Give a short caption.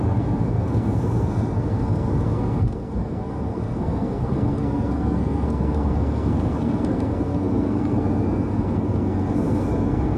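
Steady road noise inside a moving car's cabin: engine hum and tyres running on a wet road.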